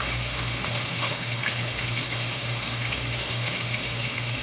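Breaded shrimp frying in hot oil on a lowered flame: a steady sizzle with scattered small crackles.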